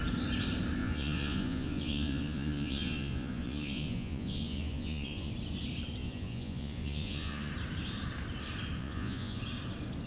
E Cherokee Dr Youngstown, Ohio - Summer Thunder
I'm visiting my parents during the Covid-19 pandemic, sleeping in my childhood bedroom which has a porch off the back that faces Mill Creek Park. I loved listening to thunderstorms as a kid. So when one started, I set up my shotgun Mic and hit record. I believe I also caught the call of a Great Horned Owl and a bird I don't know.
Ohio, United States of America, 11 July 2020